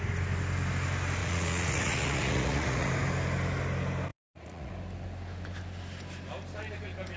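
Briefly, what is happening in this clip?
Steady low drone of an idling diesel truck engine.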